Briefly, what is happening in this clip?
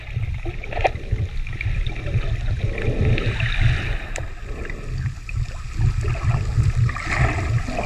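Water sloshing and churning around a camera held just under the surface: a muffled, fluctuating low rumble with some gurgling.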